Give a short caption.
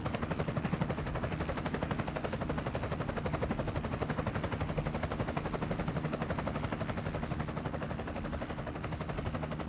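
Helicopter running.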